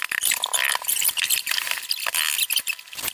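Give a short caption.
Metal wire pet-pen panels being handled and fitted together: a busy run of short clicks, scrapes and squeaks.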